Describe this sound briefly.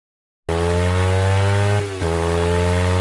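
A high-revving vehicle engine accelerating hard through the gears.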